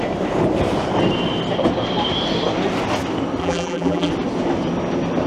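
Streetcar running on its rails: a steady rumble with wheels clicking over track joints and a faint high wheel squeal about one and a half seconds in, and a single sharp knock near the end.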